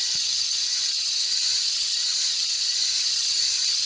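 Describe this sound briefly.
Two battery-powered toy train engines pushing nose to nose on plastic track, their small electric motors and gears whirring steadily at a high pitch as they strain against each other.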